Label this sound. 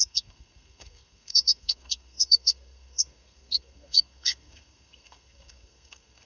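goldfinch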